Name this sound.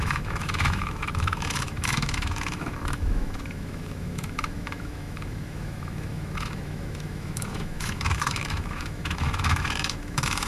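keyboard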